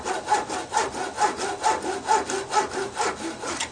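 Fine-toothed Zona razor saw cutting through a cast model cross-beam held against a square, in quick, even back-and-forth strokes, about four a second, stopping near the end.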